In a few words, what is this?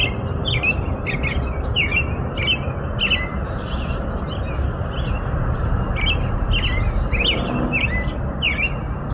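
veery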